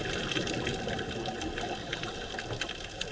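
Underwater sound through a dive camera: a steady hiss with many scattered crackling clicks, and the bubbling of a scuba diver's exhaled air from the regulator.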